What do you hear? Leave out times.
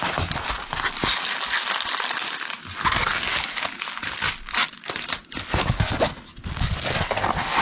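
Clear plastic packaging crinkling and crackling as hands unwrap a rolled diamond painting canvas and unroll it, the plastic film on the canvas rustling as it is flattened. The sound is a continuous run of irregular crackles.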